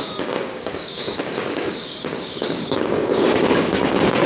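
Fireworks going off: a string of sharp bangs and pops over the hiss and crackle of gold crackling stars. The crackle thickens and grows louder about three seconds in.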